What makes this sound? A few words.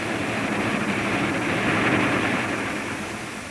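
aircraft engine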